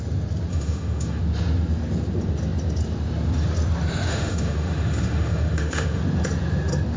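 Scissors cutting through paper buckram, with a rustle of the stiff sheet and a few sharp snips near the end, over a steady low hum.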